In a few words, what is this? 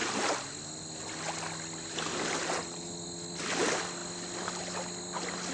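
outboard motor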